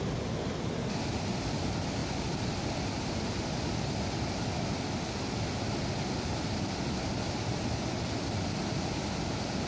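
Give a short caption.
River water pouring over a low concrete weir, a steady rushing splash of falling sheets of water hitting rock and pooled water below.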